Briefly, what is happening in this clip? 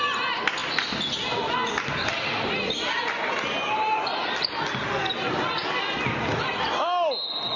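Basketball game sound in an echoing gym: the ball bouncing on the hardwood under a steady mix of many voices from players, cheerleaders and spectators.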